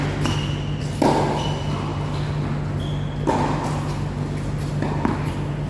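Tennis rally: a ball struck by rackets several times, sharp pings one to two seconds apart, the loudest about a second in. A steady low hum runs under the hits.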